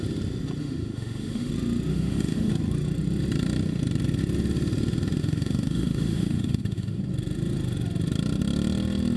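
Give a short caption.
Engine of a modified riding lawn mower running under throttle close by, its note rising and falling as the mower speeds up and slows while manoeuvring, with a few short knocks.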